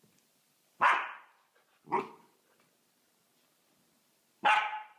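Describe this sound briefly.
Belgian Shepherd Tervueren puppy barking.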